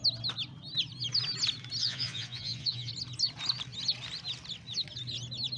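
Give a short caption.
A brood of newly hatched chicks peeping continuously: many rapid, high-pitched cheeps overlapping one another, over a low steady hum.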